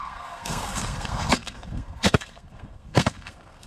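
Dry reeds and grass stalks of a field blind rustling and crackling against the microphone as it is moved through them, with sharp cracks about one and a half, two and a quarter and three seconds in.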